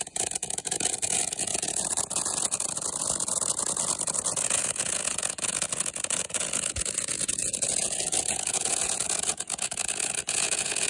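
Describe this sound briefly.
Ground fountain firework spraying sparks.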